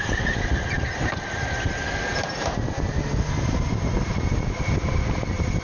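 Go-kart running at speed, heard from the driver's onboard camera: a heavy, continuous rumble under a thin, steady high whine that climbs slightly in pitch, with scattered small clicks and rattles.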